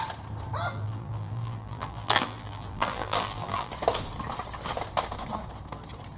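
Steel weapons striking plate armour and armour clanking as two armoured fighters trade blows and grapple: a series of irregular sharp metallic clanks, the loudest about two seconds in.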